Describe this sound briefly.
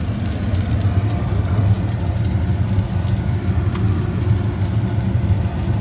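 Food sizzling as it cooks.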